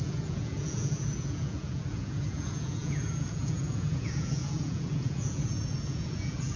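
A steady low rumble, with faint high bird chirps and a few short clicks over it.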